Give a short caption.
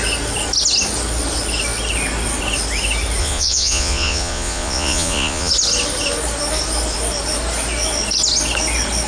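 Insects chirring.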